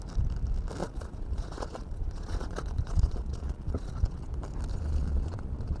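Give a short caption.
Small plastic bag crinkling and rustling as it is handled.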